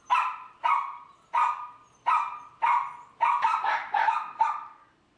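Border terrier barking repeatedly, about ten short sharp barks roughly half a second apart, quickening in the middle and pausing briefly before one more near the end.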